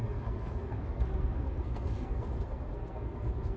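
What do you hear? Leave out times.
In-cabin road and engine noise of a 2022 GMC Sierra AT4-X pickup with its 6.2-litre V8: a steady low rumble that eases as the truck slows from highway speed to town speed.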